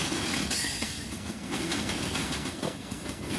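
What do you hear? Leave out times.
Freight cars rolling slowly past on jointed track, the steel wheels clacking over the rail joints.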